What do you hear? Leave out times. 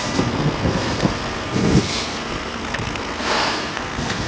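Wind buffeting the microphone while riding a bicycle along a paved path: a steady rushing noise with uneven gusts and occasional bumps.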